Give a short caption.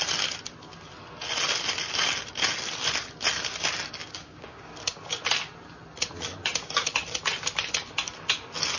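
Rapid plastic clicking and clacking from a B-Daman Strike-Cobra marble launcher firing shot after shot, with marbles clattering against the plastic break bomb target. The clicks come in quick runs broken by short pauses.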